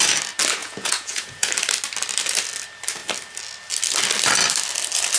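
Plastic Lego Technic pieces clicking and clattering as they are handled and set down on a wooden table, with a plastic parts bag crinkling about four seconds in.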